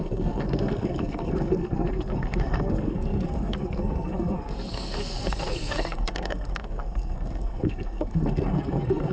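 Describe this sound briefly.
Scuba diver breathing through a regulator underwater.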